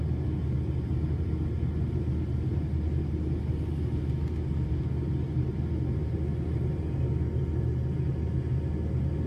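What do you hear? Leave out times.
Cabin noise of a McDonnell Douglas MD-90 airliner in its climb after takeoff: a steady, loud low rumble of airflow and the rear-mounted IAE V2500 turbofan engines, heard from inside the cabin, with faint steady whines above it.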